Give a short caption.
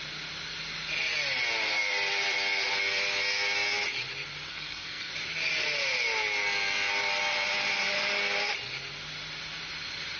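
Bench-mounted angle grinder with a thin abrasive cut-off wheel: handling clicks.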